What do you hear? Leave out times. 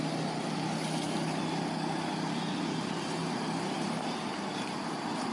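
Steady road-traffic noise, a continuous rush of passing vehicles.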